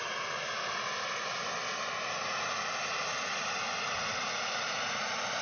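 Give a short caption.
ENJET E160 model jet turbine in a Pilot-RC J10-B running steadily and holding the jet in a nose-up hover: a loud turbine whine over a rushing exhaust. The whine rises slowly in pitch.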